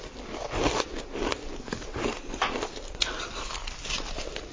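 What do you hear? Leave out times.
Frozen shaved ice being bitten and chewed close to a lapel microphone: a continuous, irregular series of crisp crunches.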